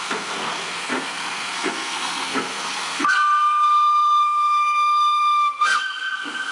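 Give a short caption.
SNCF 241 P 17 steam locomotive, a 4-8-2, pulling away with a train: exhaust chuffs over a steady steam hiss.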